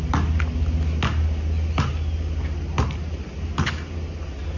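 Basketball being dribbled on a concrete driveway, sharp bounces about once a second, over a steady low rumble.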